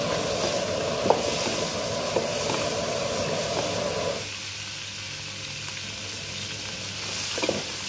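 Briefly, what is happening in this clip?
Pork bones sizzling in hot oil in a steel wok as a metal ladle stirs them, with scattered clicks and scrapes of the ladle against the wok.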